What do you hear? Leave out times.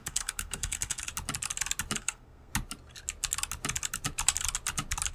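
Fast typing on a Rakk Lam-Ang Pro mechanical keyboard with Kailh Box White clicky switches.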